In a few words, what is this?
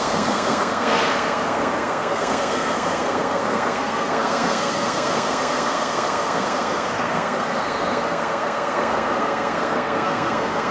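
diesel train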